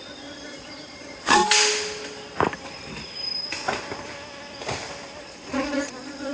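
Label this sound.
air rifle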